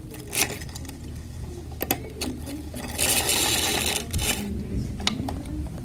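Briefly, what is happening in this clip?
Light plastic clicks and knocks of model train cars being handled and set back on the track.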